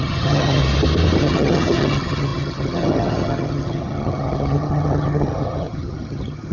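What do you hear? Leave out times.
Honda Civic Type R's 2.0-litre four-cylinder, breathing through a Cobra 2.5-inch aftermarket exhaust, accelerating hard from a standstill.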